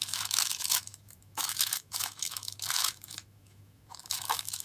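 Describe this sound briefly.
Dark tissue paper crinkling and rustling in several bursts as a hand moves over it and picks up a charm, with a few light clicks and taps before and after.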